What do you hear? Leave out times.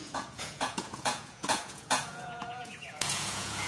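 Tennis balls struck by rackets during a doubles rally.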